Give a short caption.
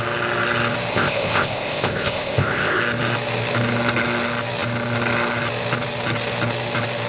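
CNC engraving machine scratching a line drawing into a polished plate with a pointed engraving bit: a steady motor hum under a high scraping hiss, with short irregular chirps as the head moves from stroke to stroke.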